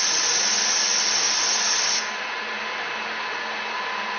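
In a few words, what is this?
milling machine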